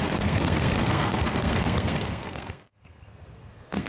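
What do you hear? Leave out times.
Fireworks barrage: a continuous rapid stream of aerial shell bursts and crackle with deep booms.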